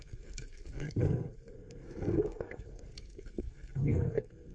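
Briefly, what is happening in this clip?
Underwater water noise heard through an action camera's waterproof housing.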